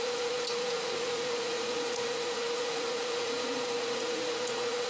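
A steady mid-pitched tone over a hiss, with a few faint sharp clicks of a hand screwdriver on small metal screws in a metal mounting plate.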